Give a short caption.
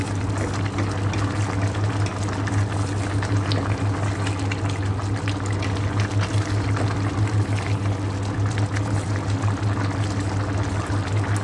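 Chicken pulao boiling hard in a steel pot: the rice and broth bubble continuously, with a steady low hum underneath.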